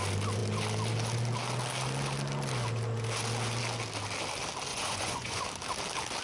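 Clear plastic wrapping crinkling and rustling in the hands as a small portable light is worked out of its bag. Under it, a low steady hum fades out about two-thirds of the way through.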